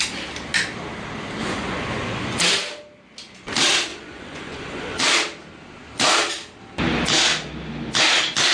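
Air gun shots: about ten sharp cracks, spaced roughly a second apart, with three in quick succession near the end.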